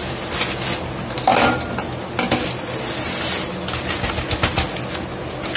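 Scattered clinks and knocks of kitchen containers and utensils being handled, the loudest a short ringing clink about one and a half seconds in.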